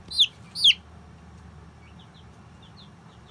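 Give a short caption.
Baby chicks peeping.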